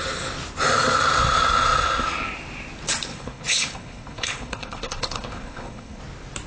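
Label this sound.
breath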